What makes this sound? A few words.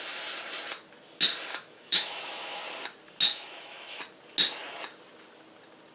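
click and hiss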